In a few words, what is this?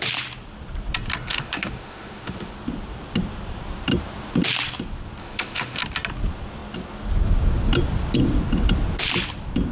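rifle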